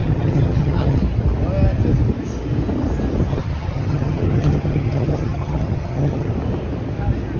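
Wind rumbling and buffeting on the microphone, with faint chatter from a crowd of passers-by.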